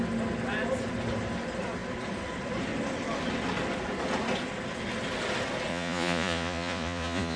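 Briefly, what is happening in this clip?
Steel roller coaster train running along its track, a steady rolling rumble with rattles, over background voices.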